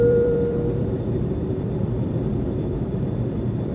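Airliner cabin noise: a steady low rumble of engines and airflow. A short steady tone sounds at the start and fades out after about a second.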